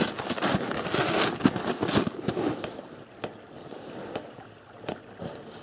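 Close crunching of snow and rustling movement right at the microphone, full of small crackles and clicks. About halfway through it dies down to a few scattered clicks.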